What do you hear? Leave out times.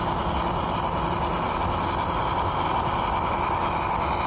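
HO scale model train running on a club layout.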